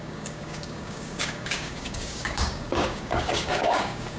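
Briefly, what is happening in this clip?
Trading cards and foil pack wrappers being handled: scattered faint clicks and snips.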